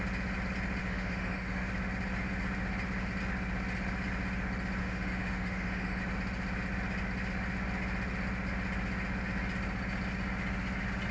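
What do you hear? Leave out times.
A river ferry's engine running steadily under way, a constant low drone, with a steady rushing hiss over it.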